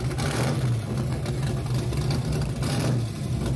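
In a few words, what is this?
car engine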